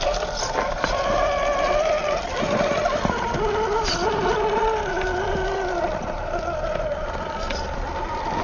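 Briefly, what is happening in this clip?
Electric whine of a 1/10-scale Traxxas TRX4 rock crawler's Fusion SE 1800KV brushless motor and geartrain, its pitch rising and falling with the throttle as it crawls over rock.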